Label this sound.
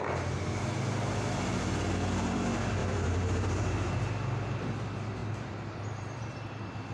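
vehicle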